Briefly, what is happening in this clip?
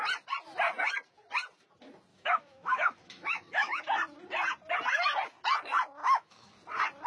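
Many dogs barking and yipping at once, their barks overlapping almost without a break.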